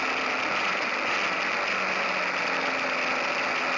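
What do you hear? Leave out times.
KTM 1050 Adventure's V-twin engine running as the bike is ridden. Its pitch drifts slowly up and down with the throttle, under a steady rush of wind and road noise.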